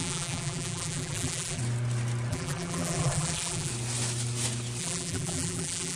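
Electric groundbait mixing machine running, its motor humming steadily while it churns aged groundbait with pressed barley, with a grainy rustle of the bait tumbling.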